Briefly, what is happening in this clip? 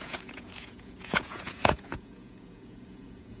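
Paper and cardboard packaging handled close to the microphone: crinkling and rustling with irregular sharp taps and clicks as cards and boxes are picked up and set down.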